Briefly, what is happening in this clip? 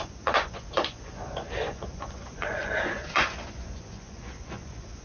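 An SSD in its drive caddy being slid into an HP ProBook 450 G2 laptop's drive bay.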